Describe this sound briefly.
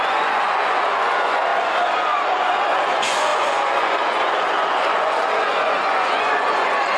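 Wrestling crowd shouting and yelling steadily, with two sharp bangs of impacts at ringside.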